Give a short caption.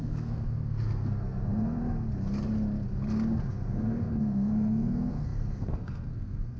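Twin-turbo Nissan 350Z's V6 engine driven hard, its pitch climbing and falling back several times as it accelerates and lifts or shifts.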